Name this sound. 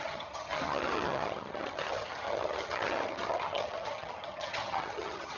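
plastic bag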